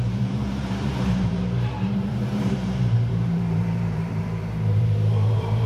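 Ferrari 488 Pista's twin-turbo V8 running through a Novitec aftermarket exhaust, its low engine note shifting up and down in pitch several times.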